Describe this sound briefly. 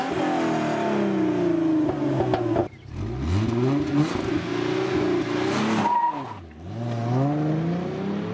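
Hyundai Genesis Coupe's 3.8 litre direct-injected V6 heard at the exhaust, revved again and again, its pitch climbing and falling.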